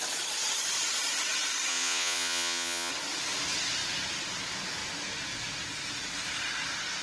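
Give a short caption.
Thunderstorm.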